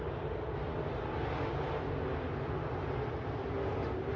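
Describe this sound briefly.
A pack of IMCA sport mod dirt-track race cars running hard around the oval.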